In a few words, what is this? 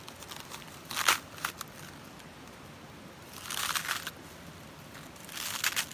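rustling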